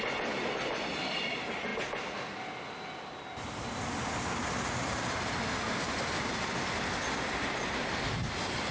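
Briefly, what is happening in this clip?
JR Freight container train of Koki flat wagons, hauled by an EF200 electric locomotive, rolling past with steady wheel noise, clatter over rail joints and some wheel squeal.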